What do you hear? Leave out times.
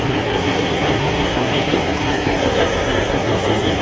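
Diesel locomotive of the Alishan Forest Railway running steadily at idle, a constant engine hum with a held tone.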